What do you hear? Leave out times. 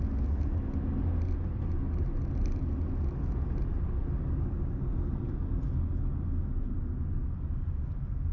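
Steady low rumble of a car's engine and tyres heard from inside the cabin while driving.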